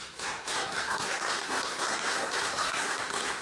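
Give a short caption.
Applause.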